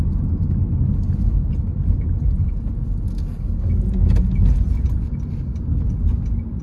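Steady low rumble of a car driving, heard from inside the cabin: road and engine noise, with a few faint ticks.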